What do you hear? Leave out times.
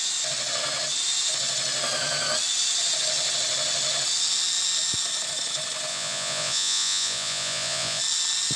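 Power tool spinning a brass wire wheel against the rusted steel jaws of a side cutter, scrubbing off rust.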